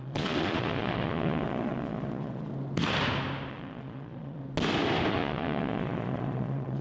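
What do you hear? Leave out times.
Nishiki kamuro shells from a 500g firework cake going off.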